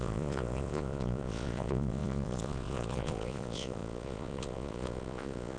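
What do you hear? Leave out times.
VW Crafter van running at low speed, heard from inside the cab as a low steady hum, with a few faint clicks.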